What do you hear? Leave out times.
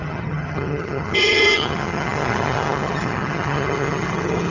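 Telephone ringback tone playing through a mobile phone's speaker.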